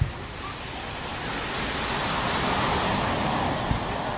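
Distant fireworks: a dull thump of a shell being launched at the start, then a single smaller burst thump about four seconds in. Between them a wash of surf swells up and eases off.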